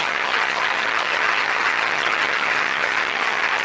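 Club audience applauding, a dense steady patter of many hands clapping.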